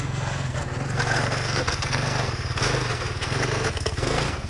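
KTM snow bike's engine, a dirt-bike engine on a Camso track kit, running steadily at idle close by, with a brief dip in level near the end.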